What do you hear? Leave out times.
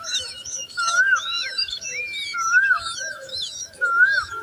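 Begging common babbler nestlings chirping with constant thin, high calls.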